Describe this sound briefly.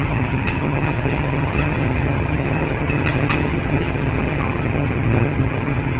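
Nankai 8300-series electric train running at speed, heard from on board: a steady rumble of wheels on rail, with sharp clicks of the wheels over rail joints now and then.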